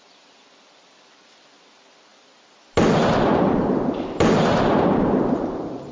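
Two loud gunshots about a second and a half apart, each cracking out suddenly and then dying away over a second or so.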